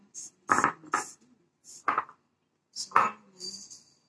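A ceramic bowl of sesame seeds being handled on a stone counter: four loud knocks and scrapes, with the seeds rustling as a ball of ube halaya is rolled through them.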